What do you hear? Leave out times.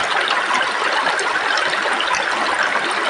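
River water running steadily over rocks, an even rush that stays level throughout, with a few faint short clicks over it.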